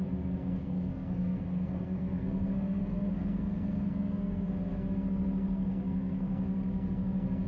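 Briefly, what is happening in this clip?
Scania K270UB bus's five-cylinder diesel engine running under way, heard inside the passenger saloon near the rear: a steady drone whose pitch rises and falls as the bus accelerates and slows.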